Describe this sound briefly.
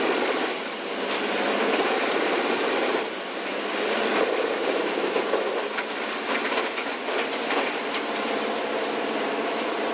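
Bandit Model 2290 wood chipper running and chipping hardwood logs.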